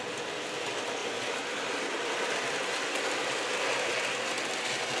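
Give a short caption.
N gauge model train running on its track.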